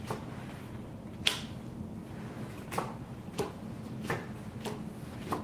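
Spanish playing cards being dealt one at a time onto a wooden table: a string of light snaps and taps, roughly one every half second to second, the loudest about a second in.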